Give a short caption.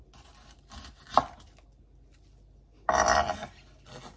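Kitchen knife slicing an onion thinly on a wooden cutting board: a quiet patch of small clicks and trims.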